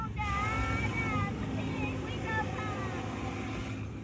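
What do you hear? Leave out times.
Car-wash water spray hitting the car's windows, heard from inside the car over a steady low rumble of the wash equipment.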